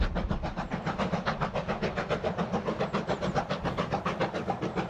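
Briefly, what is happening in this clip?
LMS Black Five two-cylinder 4-6-0 steam locomotive working a passenger train past at speed, its exhaust beating in a rapid, steady run of chuffs mixed with the rumble of the coaches on the rails.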